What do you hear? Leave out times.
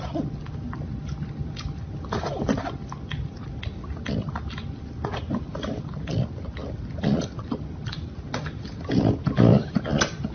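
Wet licking, smacking and biting on ice pops by a French bulldog puppy and a man.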